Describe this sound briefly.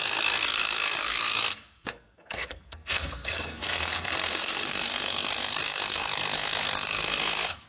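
Impact wrench driving the differential mounting bolt home through the subframe bushing into the diff cover.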